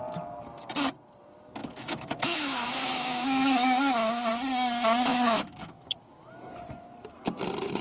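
Black & Decker cordless reciprocating saw cutting into an Airstream trailer's rusted steel frame. The motor winds down at the start and fires in a few short bursts, then makes one long cut of about three seconds whose pitch wavers under load, with shorter bursts near the end.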